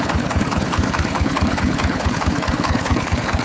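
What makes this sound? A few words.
diesel engine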